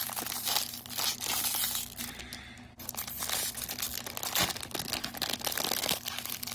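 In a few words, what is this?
packaging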